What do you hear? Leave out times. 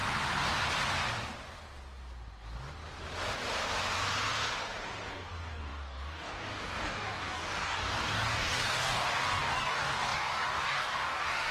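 Lifted 4x4 pickup trucks, including a Mitsubishi L200, driving hard through deep snow: engines revving under load and spinning tyres churning and throwing snow, a loud rushing noise over the engine note.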